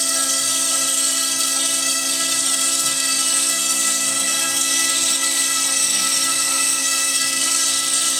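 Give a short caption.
DeWalt DWP611 compact router on a Shapeoko 3 CNC machine spinning at high speed as its bit cuts MDF, with a Bucket Head shop vacuum pulling the dust through the dust shoe. A loud, steady whine with several held tones and no change in pitch.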